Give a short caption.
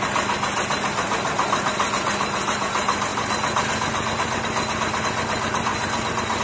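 Mini half-feed rice harvester's engine starting.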